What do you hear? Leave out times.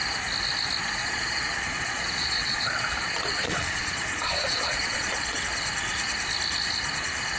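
Night forest chorus: a steady high insect trill.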